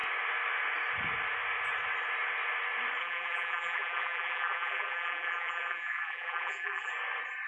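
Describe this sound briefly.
Steady static-like hiss with no bass, like a radio or heavily filtered recording.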